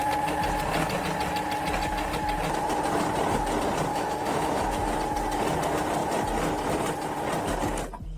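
Home electric sewing machine stitching fabric in one continuous run at a steady speed: a fast, even patter of needle strokes over a steady motor hum.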